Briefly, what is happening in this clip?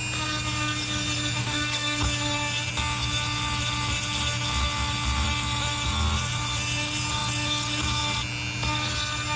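Rotary tool running steadily at high speed with a high whine, its grinding bit cutting into the aluminium port of an 80cc two-stroke cylinder.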